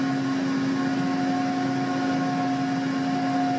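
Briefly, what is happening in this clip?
Ferry Salish Eagle's engines and deck machinery running as the ship pulls away from its berth.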